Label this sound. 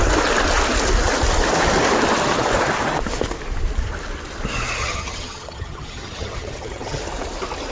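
sea water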